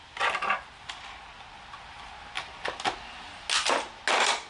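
Handling noise of repotting a fir bonsai: hands and tools scraping and clicking on the roots, tie-down wire and bonsai pot. There is a brief scrape about half a second in, a couple of clicks around three seconds, and two louder scrapes near the end.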